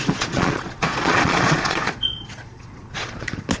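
Crinkly white packing wrap rustling as it is pulled out of a cardboard box, for about two seconds, followed by a few light knocks and handling noises.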